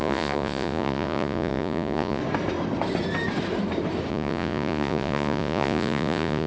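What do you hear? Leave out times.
Carriage of a 900 mm narrow-gauge electric train running slowly along the track: a steady rumble of wheels on rail, with frequent irregular clicks and rattles of wheels and bodywork, heard from the open end of the carriage.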